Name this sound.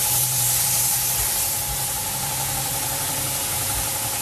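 engine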